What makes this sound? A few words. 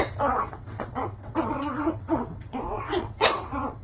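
dog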